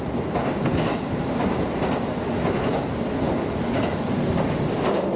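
Running noise inside a JR Kyushu KiHa 200 diesel railcar under way: a steady low rumble of wheels on rail, with scattered sharp clicks as the wheels pass over rail joints.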